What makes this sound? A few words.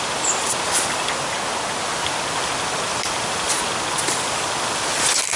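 fishing reel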